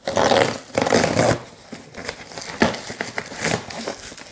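Clear plastic wrapping on a cardboard parcel crinkling and tearing as it is cut and pulled open, in several bursts, with a sharp click a little past halfway.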